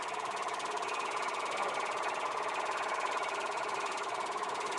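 Industrial steak slicing machine running, slicing meat in a fast, steady mechanical rhythm with no pauses.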